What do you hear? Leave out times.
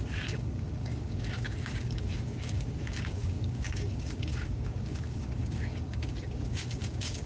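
Steady low hum with scattered light rustles and taps from a cardboard-framed pleated air filter being handled and carried.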